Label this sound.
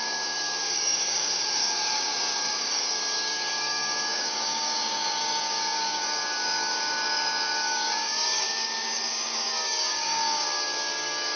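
table saw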